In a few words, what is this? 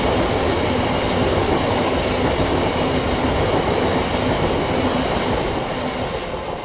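freight train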